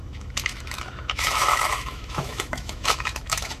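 Loose crystal rhinestones poured from a small plastic tray into a thin plastic zip bag: many small clicks as the stones tumble against each other and the plastic, and the bag crinkling. There is a denser rush of rattling about one and a half seconds in.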